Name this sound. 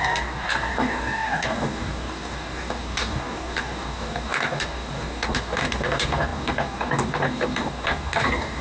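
wire connectors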